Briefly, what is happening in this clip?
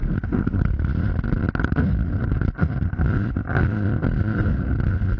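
Wind rumbling on the microphone of a snowboard-mounted action camera, loud and steady.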